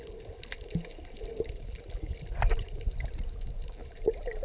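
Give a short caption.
Underwater swimming sounds heard through a waterproof camera housing.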